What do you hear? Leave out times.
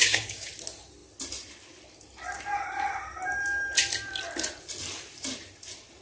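Water in a cooking pot of hot water, with a few small drips and splashes.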